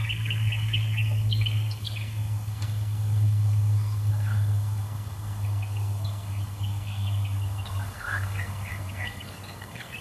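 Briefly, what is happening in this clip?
Wild birds calling and chirping, many short calls overlapping throughout.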